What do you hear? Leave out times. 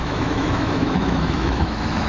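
Old Hornby OO-gauge HST model train running round a layout: the power car's motor whirring and the wheels rumbling over the track in a steady run.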